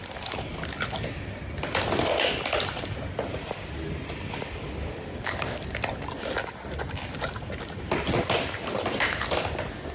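A dog crunching and chewing a hand-fed treat, in three short bouts of crackly bites with pauses between them.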